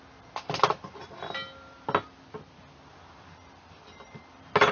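A handful of separate knocks and clinks as metal hand tools and cut wooden pieces are handled and set down on a wooden worktable; one clink about one and a half seconds in rings briefly like metal, and the loudest knock comes near the end.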